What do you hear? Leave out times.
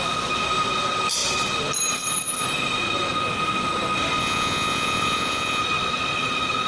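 Pharmaceutical swing conveyor with a modular plastic belt running, giving a steady whine over a mechanical hum.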